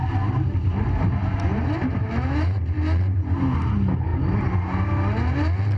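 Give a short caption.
Drift car's engine heard onboard, revving up and falling back again and again as the car slides sideways through the corners, under steady tyre noise from the drift.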